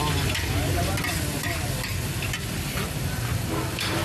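Mutton liver sizzling and frying in masala on a large tawa while a metal spatula stirs and scrapes it, with repeated sharp clinks of the spatula striking the pan.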